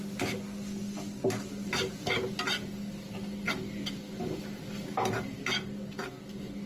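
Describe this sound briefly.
A steel spoon stirring and scraping through frying onions and green peppers in a non-stick kadai, with irregular clinks against the pan over a light sizzle. A steady low hum runs underneath.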